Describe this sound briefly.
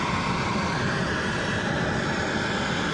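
Handheld gas blowtorch burning with a steady hiss as its flame heats the steel axle housing's bearing bore, expanding it so a chilled wheel bearing will drop in.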